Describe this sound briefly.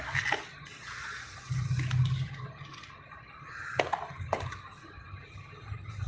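A spoon stirring a wet batter of flour, egg, sugar and milk in a bowl, making a steady wet mixing sound with occasional sharp clicks of the spoon against the bowl.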